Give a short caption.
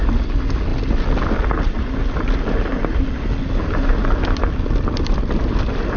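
Mountain bike rolling fast down loose, dusty dirt singletrack: steady wind buffeting the on-bike microphone, tyres crunching over the dirt, and scattered clicks and rattles from the bike.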